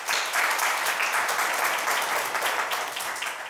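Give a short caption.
Audience applauding.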